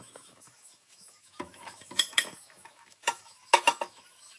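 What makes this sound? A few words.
spoon and plate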